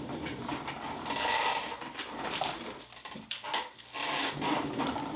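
Irregular rubbing and scraping noises, continuing with uneven swells.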